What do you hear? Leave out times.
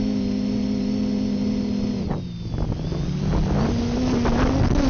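DJI F450 quadcopter's motors and propellers humming steadily, heard through its onboard camera with wind buffeting the microphone.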